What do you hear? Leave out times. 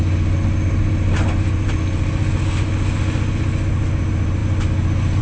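Steady low drone of a ship's engines and machinery heard from inside the wheelhouse, with a few faint knocks.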